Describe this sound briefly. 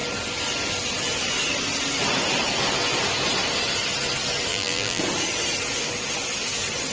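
Disinfection booth's disinfectant spray system hissing steadily.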